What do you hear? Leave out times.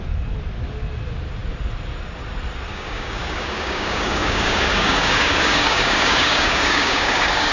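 A train running along the track.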